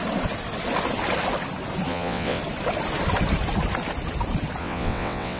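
Ocean waves washing on the shore: a steady rush of surf.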